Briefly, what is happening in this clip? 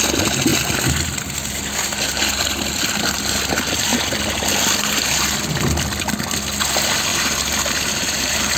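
Wet concrete gushing steadily out of a concrete pump's hose into a foundation beam trench, with the pump's engine running underneath.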